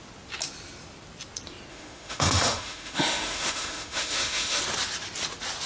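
Hand handling of parts and tools on a workbench: a light click, then a loud clatter about two and a half seconds in as something is put down, followed by several seconds of rustling and light knocks with two sharp taps near the end.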